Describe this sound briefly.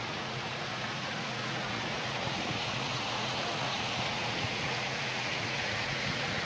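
Water from a small artificial rock waterfall splashing steadily into a garden pond.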